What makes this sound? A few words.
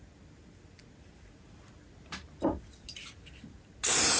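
aerosol spray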